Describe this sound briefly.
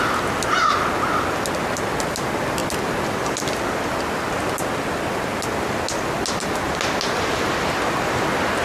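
Cedar kindling fire crackling with sharp, irregular pops over steady wind noise.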